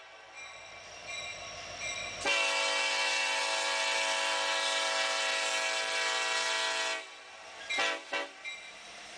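Union Pacific SD70ACe diesel locomotive's air horn sounding over a low train rumble. It gives one long, loud blast of several notes at once, starting about two and a half seconds in and lasting about four and a half seconds, then two short toots about a second later.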